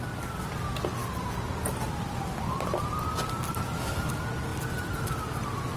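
Emergency vehicle siren in a slow wail, one tone sliding down and back up over several seconds, over a steady low rumble. A few sharp taps cut in, the loudest about two and a half seconds in.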